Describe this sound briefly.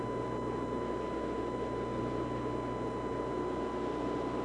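Steady drone of a large boat underway: engine rumble mixed with rushing wind and water, with a thin, steady high tone over it.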